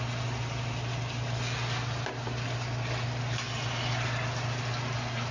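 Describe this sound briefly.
A meat, cabbage and onion stir-fry sizzling steadily in a frying pan, over a steady low hum.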